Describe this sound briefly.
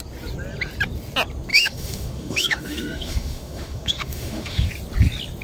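Birds calling in short, scattered chirps over a steady low rumble, with a few sharp knocks.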